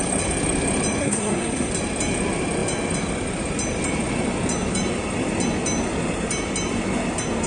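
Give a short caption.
Level-crossing warning bell ringing in even, steady strokes as a freight train approaches.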